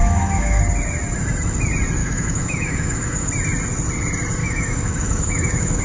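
Forest insects droning steadily on one high pitch, with a short chirping call repeated about every half second to second over it.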